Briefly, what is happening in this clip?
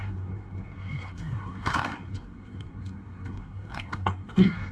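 Crunchy ghost pepper chips being bitten and chewed: scattered crunches and wet mouth noises, with a few short louder bursts.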